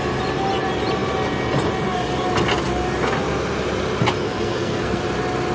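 JCB 3DX backhoe loader's diesel engine running steadily under load, with a steady whine from the hydraulics as the backhoe arm swings and digs into wet mud. A few sharp knocks of the bucket and linkage come around the middle.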